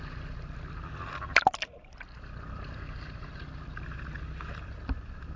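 Sea water sloshing and lapping around a camera held at the surface, over a steady low rumble, with one sharp, loud splash about a second in as the camera dips through a wave.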